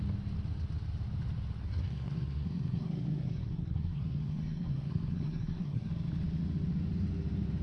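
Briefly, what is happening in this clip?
Motorcycle engine running steadily as the bike pulls away and rides on.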